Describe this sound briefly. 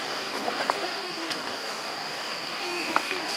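Outdoor natural ambience.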